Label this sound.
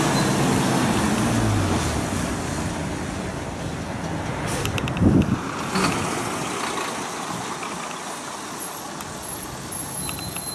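truck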